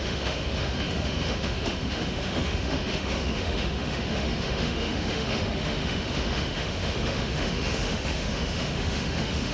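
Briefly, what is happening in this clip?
Freight train of covered hopper cars rolling past close by, the loud, steady noise of its steel wheels running on the rails.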